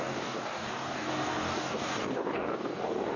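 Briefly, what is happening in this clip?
Strong wind buffeting the microphone over choppy river water.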